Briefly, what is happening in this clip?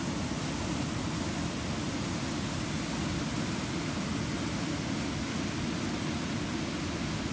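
The Bagmati River in flood: a loud, steady rush of muddy floodwater churning and tumbling over a step in the riverbed.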